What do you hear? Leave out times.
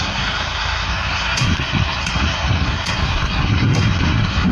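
Fiat 480 tractor's diesel engine running steadily at a distance as it pulls a plough through the field.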